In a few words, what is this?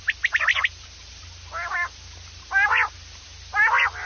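quail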